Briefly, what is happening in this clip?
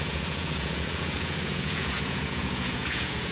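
Steady low hum throughout, with a few short sharp clinks of fired clay roof tiles being set onto a stack.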